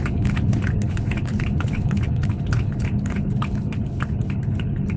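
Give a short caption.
Heavy, steady low rumble inside the cabin of a Boeing 787 Dreamliner rolling out on the runway after touchdown, with its wing spoilers raised.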